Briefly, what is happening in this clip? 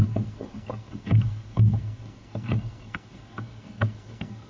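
Small waves lapping against a kayak hull: irregular dull knocks and slaps, coming in clusters with short lulls.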